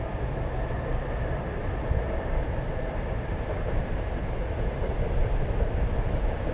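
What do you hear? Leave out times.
Wind rumbling and buffeting on the microphone.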